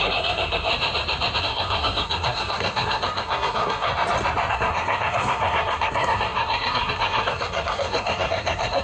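HO scale steam locomotive's sound system chuffing at a quick, even beat as the engine pulls its freight train.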